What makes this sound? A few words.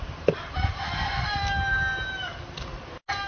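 rooster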